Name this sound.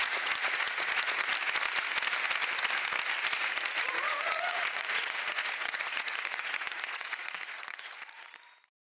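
audience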